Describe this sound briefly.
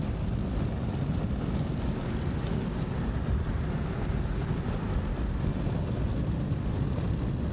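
Loud, steady rush of wind and road noise from a moving car, with wind buffeting the microphone.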